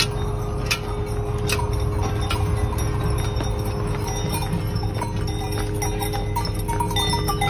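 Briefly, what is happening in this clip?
Cowbells clanking irregularly as cows walk past.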